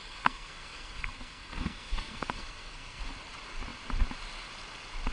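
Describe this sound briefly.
Shallow river riffle rushing steadily, with about a dozen sharp, irregular knocks and clicks close to the microphone.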